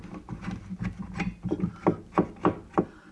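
Plastic nut on a bath tap's tail being unscrewed by hand from under the bath: a string of small irregular clicks and knocks, about three a second, as it turns and the hand knocks against the pipework.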